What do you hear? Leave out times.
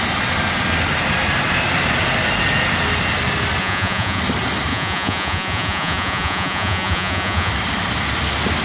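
Diesel fire engine running as it moves out of the station bay.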